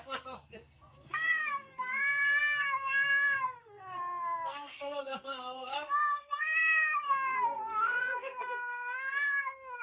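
A cat giving a run of about four long, drawn-out wailing meows, each a second or two long, that rise and fall in pitch.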